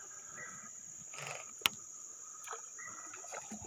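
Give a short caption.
Steady high-pitched insect drone.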